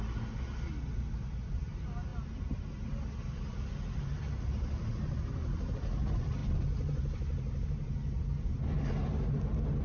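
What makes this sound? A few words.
car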